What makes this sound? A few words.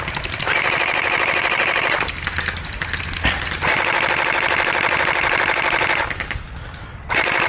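gel blaster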